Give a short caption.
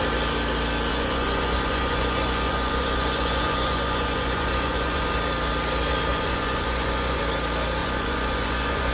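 Homemade bandsaw mill's small engine running steadily at speed while its band blade is pushed through a pine log.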